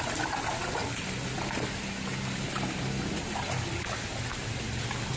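Outdoor ambience beside a fish pond: a low hum that changes pitch in steps, with faint scattered clicks and ticks.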